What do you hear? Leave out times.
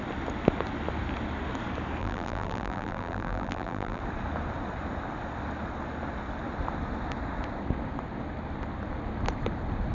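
Muddy floodwater rushing along a washed-out street-side channel, mixed with wind buffeting the microphone.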